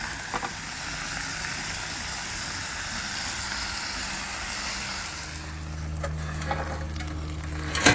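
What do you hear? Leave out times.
Sliced steak, peppers and onions sizzling steadily on a hot cast iron griddle as they fry, with a few faint clicks.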